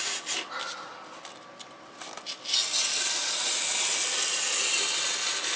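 A knife blade drawn through cardboard with a rasping scrape as strips are sliced off. The scraping dies down about half a second in and picks up again a second or so later, steady after that.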